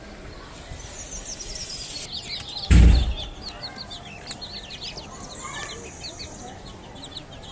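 Young chicks peeping repeatedly, many short, high cheeps that fall in pitch. A loud thump comes about two and a half seconds in.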